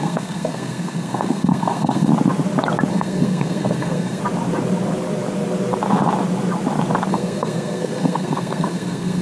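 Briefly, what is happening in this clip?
Muffled clicks and knocks picked up by an underwater camera under the ice, in three clusters, over a steady low hum.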